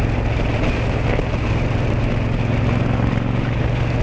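Yamaha MT-07's parallel-twin engine through an Akrapovic 2-into-1 carbon exhaust, running at a steady cruise with no revving, mixed with wind rush on the helmet microphone.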